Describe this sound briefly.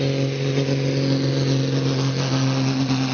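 Ford 8970 tractor's tuned six-cylinder turbodiesel running flat out at steady high revs under full load, pulling the weight-transfer sled. Its pitch holds level throughout.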